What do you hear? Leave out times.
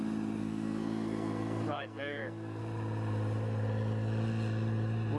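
Tigercat 635D skidder's diesel engine held at full throttle as the machine drives itself forward, a loud, steady drone.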